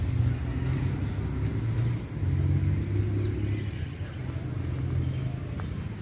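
Outdoor ambience: a steady low rumble that swells and eases, with faint short high chirps repeating about once or twice a second.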